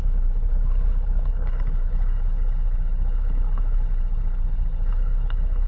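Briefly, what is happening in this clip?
A motor vehicle's engine running steadily.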